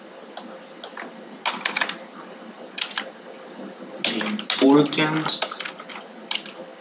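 Irregular, separate clicks of a computer keyboard and mouse, a dozen or so over several seconds. A brief vocal murmur about four and a half seconds in.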